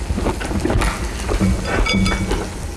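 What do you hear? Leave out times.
Eating and grilling sounds at a table-top mini brazier: irregular clicks and crackles of beef rib meat on the grill and of utensils.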